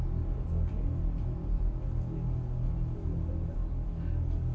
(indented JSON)
{
  "title": "Laboratooriumi Tn drain, Tallinn",
  "date": "2011-07-06 13:40:00",
  "description": "recording a drain on Laboratooriumi Street as part of the Drainscapes workshop during Tuned City Talllinn",
  "latitude": "59.44",
  "longitude": "24.75",
  "altitude": "25",
  "timezone": "Europe/Tallinn"
}